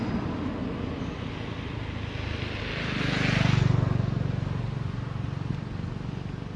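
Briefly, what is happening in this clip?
Motor vehicles passing by.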